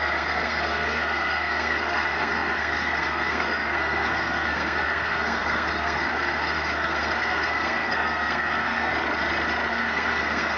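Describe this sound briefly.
An engine-driven farm machine running steadily, a constant mechanical drone that does not change.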